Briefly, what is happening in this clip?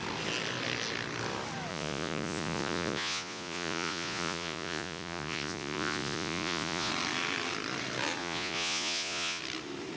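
Several motocross dirt bikes riding a track, their engines revving up and down through corners and jumps. The engines overlap, each one's pitch rising and falling again and again.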